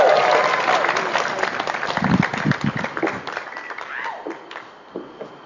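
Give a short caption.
Audience applauding with shouts and whoops.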